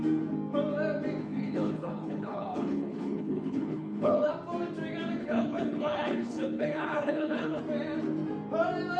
berlin, hobrechtstraße: mama bar - the city, the country & me: unknown folkie at mama bar
unknown folkie giving a concert at mama
the city, the country & me: may 6, 2008